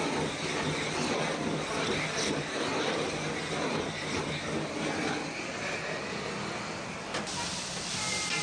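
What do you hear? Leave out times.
Pork intestines (makchang) stir-frying and sizzling on a flat steel griddle, with metal spatulas scraping and clinking against the plate, and a handheld gas blowtorch hissing as it flames the food.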